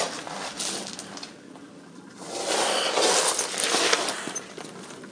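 Footsteps scuffing over a gravel and rock cave floor, louder for a stretch about two and a half seconds in.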